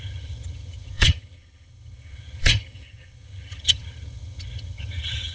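Two shotgun shots about a second and a half apart from a Baikal IZH-27EM over-and-under, one from each barrel, followed by a fainter click about three and a half seconds in.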